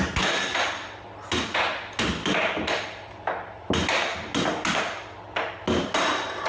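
Air hockey puck struck back and forth by plastic mallets and cracking off the table's rails: sharp clacks in quick flurries of several hits, with short lulls between rallies.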